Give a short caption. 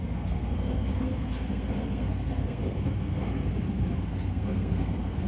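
Linear-motor subway train running steadily through a tunnel, heard from inside the car: a continuous rumble of wheels on rail.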